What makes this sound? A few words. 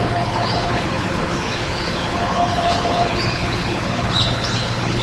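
bird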